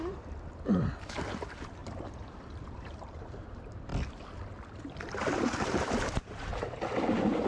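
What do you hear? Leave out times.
Kenai River water rushing and lapping around a wading angler.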